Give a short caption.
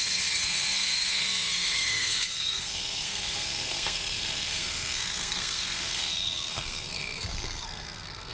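Angle grinder cutting into a brick chimney's mortar joint to make the slot for counter flashing.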